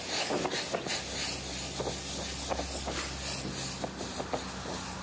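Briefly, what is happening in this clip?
Oxyacetylene torch with a small 000 tip burning with a steady hiss as it heats a flux-coated crack repair on thin chromoly tubing for bronze brazing, with faint irregular crackles and ticks.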